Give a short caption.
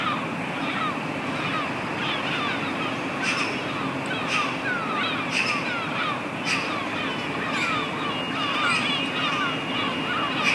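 Birds chirping and calling.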